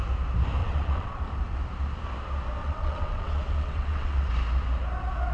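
Indoor ice hockey rink ambience during play: a steady low rumble, with faint distant voices calling out in the second half.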